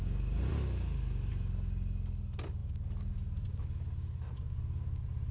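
Toyota 4Runner engine running at low revs, a steady low rumble as the truck creeps along, with a single sharp click about two and a half seconds in.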